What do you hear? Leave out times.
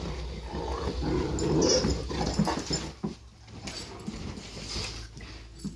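Two Great Danes play-fighting over a toy: dog vocal sounds mixed with scuffling of paws and bodies on sofa cushions.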